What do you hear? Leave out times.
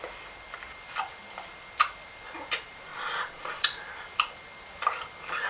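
About half a dozen soft, irregular clicks and taps with a few faint breathy sounds, made by a person's hands and mouth as she signs without speaking.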